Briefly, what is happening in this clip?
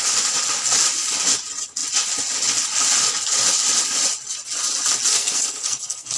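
Gift wrapping rustling and crinkling as a wrapped package is pulled open by hand.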